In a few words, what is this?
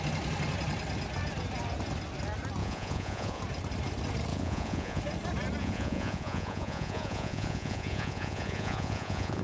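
motorcycle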